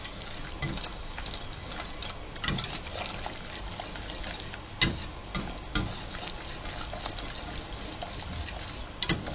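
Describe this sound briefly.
Wire whisk stirring a thick brown sauce in a stainless steel pot to dissolve the sugar: a steady swishing with light clicks of metal on metal.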